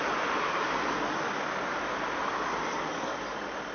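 Road traffic noise from a car on a city street: a steady rush of tyre and engine noise that eases slightly near the end.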